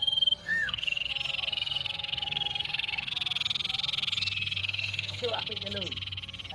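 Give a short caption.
Common iora (cipoh) calling: a long held high whistle that ends in a short rising-and-falling note.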